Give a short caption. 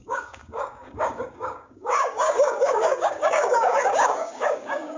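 Many dogs barking and yipping.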